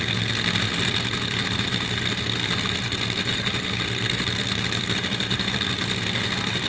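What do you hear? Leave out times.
A small vehicle engine running steadily at low speed, with a constant high whine over it.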